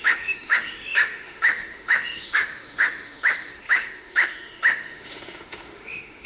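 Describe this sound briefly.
Emerald toucanet calling.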